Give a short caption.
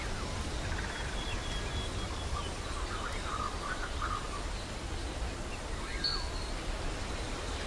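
Outdoor ambience.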